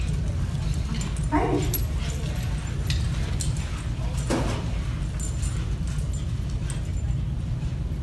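Small dog whimpering briefly twice, about one and a half seconds in and again more faintly around four and a half seconds, with light clicks, over a steady low rumble.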